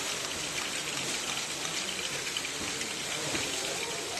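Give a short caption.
LEGO Great Ball Contraption modules running: many small plastic balls rattling and clattering in a steady patter through the stair-step lift and tower, with people talking in the background.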